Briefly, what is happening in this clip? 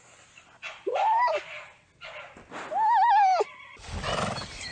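A run of different animal calls.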